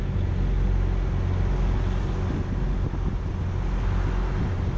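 Wind buffeting the microphone: a loud, uneven rumble with a steady low hum beneath it.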